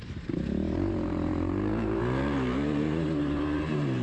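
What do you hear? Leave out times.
KTM 350 EXC-F's single-cylinder four-stroke engine heard on board while ridden hard, revving up and down with the throttle so the pitch keeps rising and falling.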